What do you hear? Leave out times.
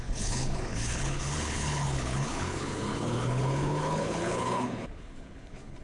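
An SUV's engine pulling away and accelerating.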